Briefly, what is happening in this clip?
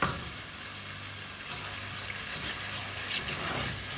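Milk poured slowly into a hot butter-and-flour roux in a saucepan, the mixture sizzling softly while a wire whisk stirs it and knocks against the pan a few times.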